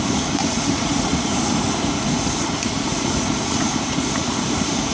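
Wood fire burning with a steady low rush and a few sharp crackles, the loudest about half a second in.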